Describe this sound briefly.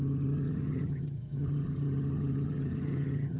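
Exhaust of a 150cc single-cylinder Honda Grom-clone motorcycle fitted with a loud aftermarket exhaust, heard while riding.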